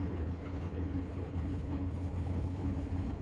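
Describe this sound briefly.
MTR M-Train electric metro train running at speed, heard from inside a passenger car.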